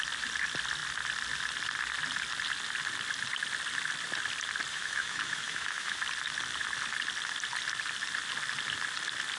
Newmill Trout Fishery, Mouse Water, Lanark, UK - Waterway Ferrics Recording 002
Recorded in mono with an Aquarian Audio H2a hydrophone and a Sound Devices MixPre-3.